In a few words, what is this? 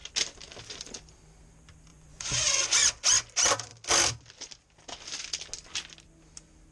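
impact driver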